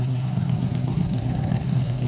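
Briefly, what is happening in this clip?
Off-road racing buggy's engine held at steady high revs as it drives across the dirt course.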